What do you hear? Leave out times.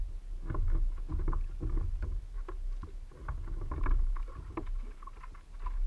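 Knocks, bumps and low rumbling carried through a plastic fishing kayak's hull to the bow-mounted camera, with scattered clusters of small clicks as the angler handles the fishing rod and reel.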